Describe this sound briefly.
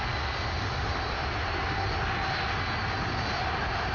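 The four jet engines of an Airbus A380 running loud and steady on the runway, with a deep rumble under a high whine.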